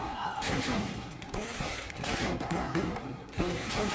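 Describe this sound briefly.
A barrage of fireworks and firecrackers going off: loud bangs and crackling one after another with hardly a gap, and several short whistling tones sounding over them.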